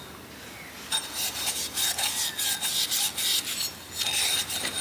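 Maroon Scotch-Brite abrasive pad scrubbing the alloy body of a Sealco air start valve, a run of short rasping strokes starting about a second in, scouring off white scale.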